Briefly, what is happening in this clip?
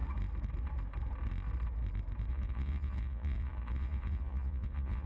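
V8-engined Mitsubishi Pajero off-road racer driving hard along a dirt bush track: the engine runs loud and steady, under a heavy low rumble from the bonnet-mounted camera's microphone.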